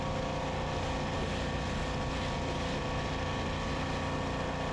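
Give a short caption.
An engine running steadily under a hiss of spraying water while the truck is washed, broken by a few abrupt cuts.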